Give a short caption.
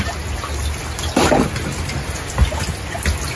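A few sharp knocks of an axe striking wood.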